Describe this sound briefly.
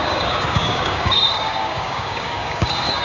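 Volleyballs being hit and bouncing in a large, echoing hall: a few dull thumps over a steady din of crowd chatter from many courts.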